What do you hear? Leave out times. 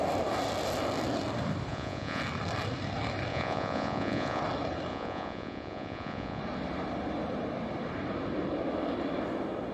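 Eurofighter Typhoon's twin EJ200 turbofan engines at takeoff power, a loud jet roar.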